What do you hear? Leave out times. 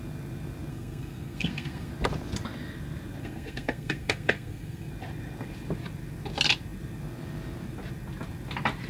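Light clicks and taps of small diecast model cars being set down and shifted on a round display base, a dozen or so scattered through, over a low steady hum.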